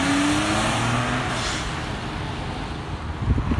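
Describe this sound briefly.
Classic Porsche sports cars pulling away one after another, each engine climbing in pitch as it accelerates, with breaks at the gear changes. Tyres hiss on the wet road throughout.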